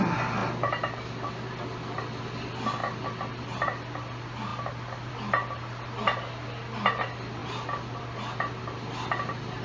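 Iron weight plates on a loaded barbell clinking and rattling in short metallic knocks as the bar is pressed up and down through bench-press reps, roughly one clink every second, over a steady low hum.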